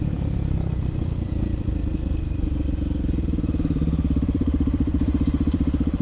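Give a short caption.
Motorcycle engine winding down as the bike slows.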